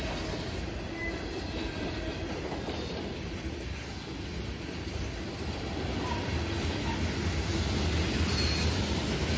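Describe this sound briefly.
Loaded freight train of boxcars and covered hoppers rolling past close by: a steady low rumble with the clickety-clack of wheels over rail joints.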